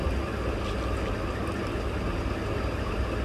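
Steady low background rumble, with a few faint ticks about half a second in as a pen marks dots on paper along a ruler.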